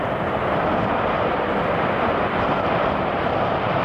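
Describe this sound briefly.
Boeing 787 Dreamliner's jet engines and airframe rumbling steadily as the airliner rolls out along the runway just after touchdown.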